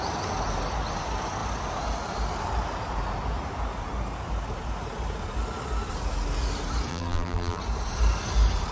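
Electric Traxxas 4Tec 2.0 RC car driving and drifting, its motor and sliding tyres making a steady noisy hiss, with an irregular low rumble underneath.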